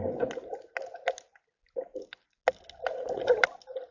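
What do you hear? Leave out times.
Underwater sound picked up by a camera below the surface: dull, uneven rumbling and sloshing of water moving around the camera, with a few heavier low thumps and scattered sharp clicks.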